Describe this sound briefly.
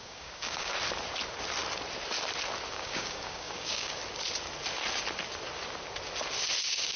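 Dead dry grass being pulled up and bunched by hand for a tinder bundle.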